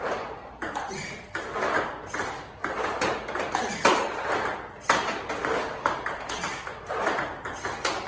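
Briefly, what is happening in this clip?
Table tennis rally against a ball-feeding robot: a fast, steady run of sharp ball clicks.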